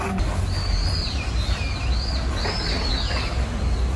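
A bird calling: a run of high chirps that swoop down and back up in pitch, over a steady low rumble of outdoor background noise.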